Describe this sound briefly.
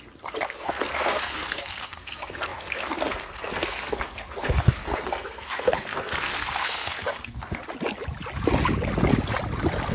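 Shallow muddy water splashing and sloshing in irregular bursts as a child wades and grabs in it with his hands.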